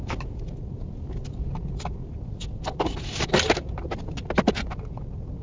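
PVC pipe and plastic fittings being handled and worked into a small plastic box: scattered light clicks and taps, a short scrape a little after halfway ending in the loudest tap, then two more taps about a second later.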